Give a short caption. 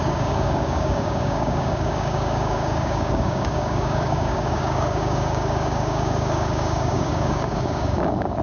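A motor vehicle running at a steady pace: a constant low engine hum mixed with road noise.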